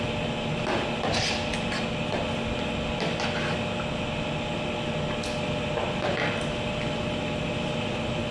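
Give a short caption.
Scattered soft clicks and taps of a spoon on a ceramic plate and of hands pulling apart fried fish, over a steady background hum.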